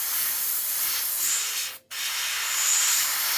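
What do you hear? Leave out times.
Airbrush spraying undiluted brown model paint: a steady hiss of air.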